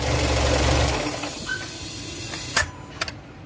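Renault Symbol 1.2-litre petrol four-cylinder idling, then switched off about a second in, the running sound cutting out abruptly. Two short clicks follow near the end.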